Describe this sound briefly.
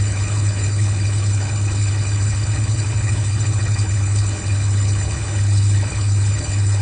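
Bristol Hercules 14-cylinder twin-row, sleeve-valve, air-cooled radial aircraft engine running steadily with its propeller turning, a deep even drone.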